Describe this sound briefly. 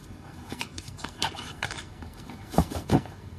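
Hands handling a gift box and pulling its ribbon bow loose: scattered light rustles and taps.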